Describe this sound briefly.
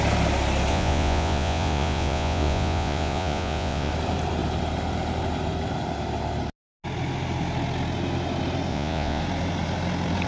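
John Deere 5310 tractor's three-cylinder diesel engine running steadily under load as it drives a rotary tiller through flooded paddy mud.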